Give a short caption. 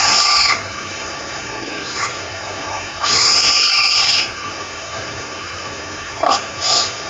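Pigs squealing.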